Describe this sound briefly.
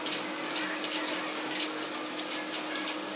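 Marker pen tip drawing on a whiteboard.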